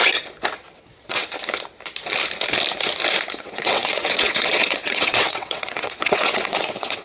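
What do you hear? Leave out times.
Plastic poly shipping mailer crinkling and rustling in irregular bursts as it is handled and cut open with scissors.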